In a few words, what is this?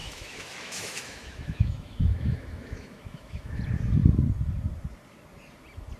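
outdoor ambience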